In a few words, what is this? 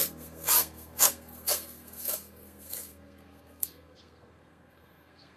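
rubbing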